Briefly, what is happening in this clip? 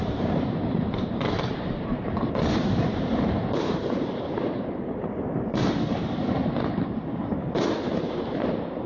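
Aerial fireworks display.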